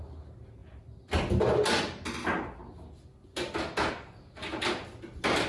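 Hard parts clattering and scraping in about five short bursts, the loudest about a second in.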